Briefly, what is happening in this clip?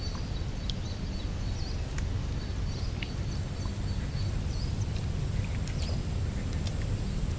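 Rural waterside ambience: a steady low rumble with a thin, steady high whine and scattered faint chirps.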